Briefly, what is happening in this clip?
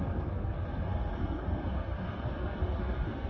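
Steady low rumble of a catamaran under power, with wind buffeting the microphone.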